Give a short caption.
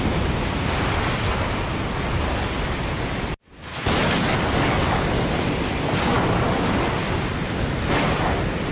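Heavy rain falling in a steady, dense hiss.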